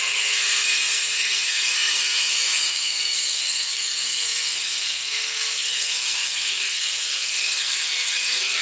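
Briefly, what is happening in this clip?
Angle grinder with a cut-off disc cutting steel square tube.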